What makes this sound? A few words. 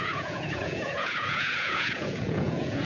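train wheels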